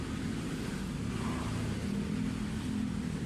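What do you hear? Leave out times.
A motor vehicle engine running steadily, a low even hum with no change in pace.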